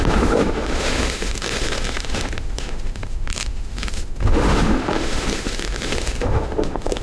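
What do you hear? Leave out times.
Long-nailed fingers digging into and squeezing crumbled gym chalk and baby powder, giving irregular soft crunching and crumbling, with a few sharper crunches.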